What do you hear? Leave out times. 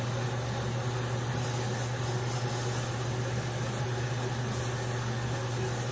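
A steady low hum with a constant drone of several held tones above it, unchanged throughout.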